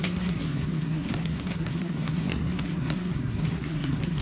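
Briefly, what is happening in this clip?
Building fire crackling with many sharp pops, over a steady low machine hum.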